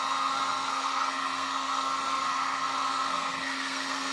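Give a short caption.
Handheld electric heat gun running steadily, its fan blowing hot air with a steady whir and low hum to shrink heat-shrink tubing over soldered wire splices.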